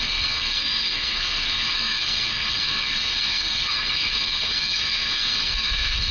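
Steady high-pitched hiss with no clear source, with a faint low rumble near the end.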